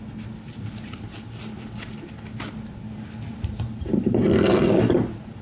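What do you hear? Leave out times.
Kitchen handling noises.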